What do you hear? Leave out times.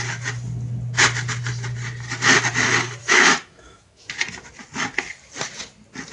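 Kitchen knife sawing back and forth through a freshly baked, still-warm loaf of bread: a series of irregular rasping strokes, bunched into several runs.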